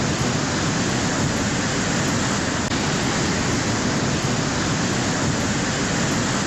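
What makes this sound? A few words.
floodwater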